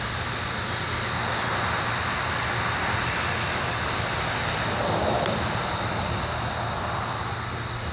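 Crickets and other insects chirring steadily in a high, evenly pulsing drone, with one faint click a little past halfway.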